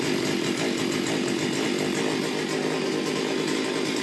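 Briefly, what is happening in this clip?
A new Stihl MS 382 two-stroke chainsaw being pull-started: about seven short bursts come as the starter cord is pulled.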